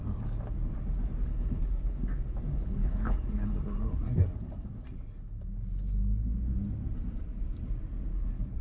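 Nissan Frontier pickup rolling slowly over a rough dirt track, heard from inside the cab: a steady low rumble of engine and tyres with scattered small knocks and rattles, and one sharp knock about halfway through.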